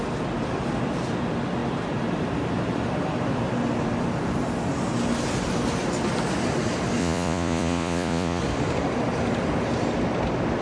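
Shinkansen bullet train rolling slowly along the platform, a steady rumble of its running gear with a faint steady hum.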